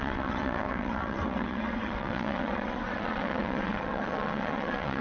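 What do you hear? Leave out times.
AH-64D Apache attack helicopter flying a display, its rotor and twin turboshaft engines running loudly and steadily. The engine note slides down and back up in pitch as the helicopter passes and turns.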